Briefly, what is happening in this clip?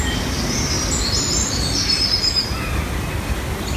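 Woodland birdsong.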